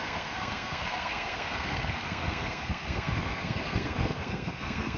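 Steady rush of a tall waterfall plunging into a rocky pool, with wind buffeting the microphone in uneven low gusts.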